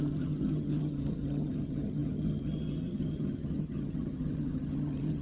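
Honda CBR1000RR Fireblade's inline-four engine idling steadily through an aftermarket Akrapovič exhaust.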